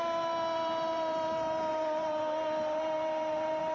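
A male radio football commentator's long drawn-out goal cry, one held note sagging slightly in pitch, for a goal just scored.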